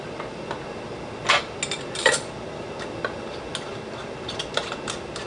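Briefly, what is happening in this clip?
Metal clinks of a canning lid being fished from a pan of hot water with a magnetic lid lifter and set onto a glass jam jar.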